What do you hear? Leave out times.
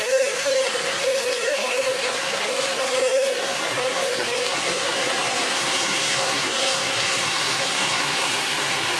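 Freight train of Cemet cement hopper wagons behind a Gama 111Ed electric locomotive rolling past, with the wagon wheels running steadily over the rails.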